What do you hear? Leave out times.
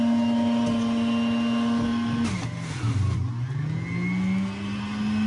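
Electric centrifugal juicer motor whining steadily as apples are pressed down the chute.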